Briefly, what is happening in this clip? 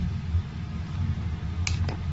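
Light, irregular clicks and rattles of hands handling plastic wiring connectors and cables on a motorcycle, over a low rumble.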